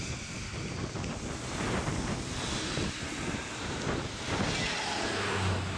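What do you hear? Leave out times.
Wind buffeting the microphone and tyres hissing on a wet road while riding in the rain.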